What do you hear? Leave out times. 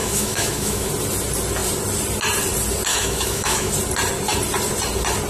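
A metal spoon stirring and scraping milk that is thickening into khoa in a kadhai, with irregular clicks and scrapes of the spoon against the pan.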